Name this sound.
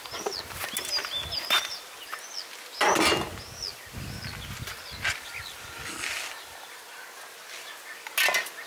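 rooster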